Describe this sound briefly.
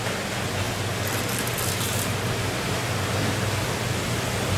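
Steady background hiss with a low hum, typical of fans or refrigeration machinery.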